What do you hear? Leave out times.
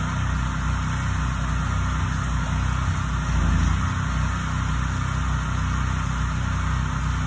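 Steady running hum of a small engine-driven wash pump, with an even hiss of spray from the soft-wash nozzle on the siding.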